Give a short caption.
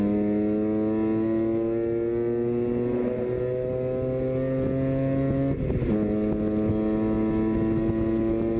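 Mazda RX-7 FC's 13B rotary engine heard from inside the race car's cockpit, pulling hard with its note rising through the revs.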